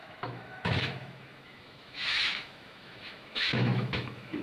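Wooden rearing boxes and a wooden shelf rack being handled as the boxes are shifted: sharp wooden knocks about a second in, a short scrape near the middle, and a cluster of knocks and scrapes near the end.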